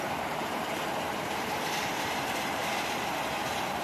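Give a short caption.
KS 9300 combine harvester with a Super Straw System attachment running under load as it harvests, making a loud, steady mechanical noise without pause.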